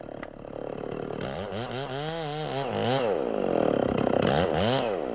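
Chainsaw revving up and down over and over, its pitch rising and falling roughly once a second, growing louder about a second in.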